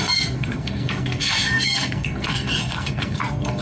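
Pet pig eating soft wet food from a stainless steel bowl: chewing with irregular clicks of snout and food against the metal.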